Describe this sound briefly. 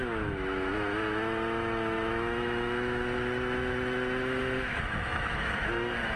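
Yamaha Blaster two-stroke single engine in a shifter kart running at high revs.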